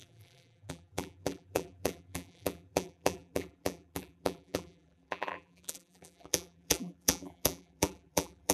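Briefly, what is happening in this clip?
A single hard hammer blow on a touch-mark stamp marks the hot steel hinge blank on the anvil.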